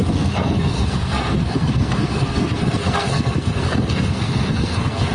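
Hitachi hydraulic excavator's diesel engine running steadily as the machine swings a loaded bucket of soil over to a dump truck, with a few short knocks in the first half.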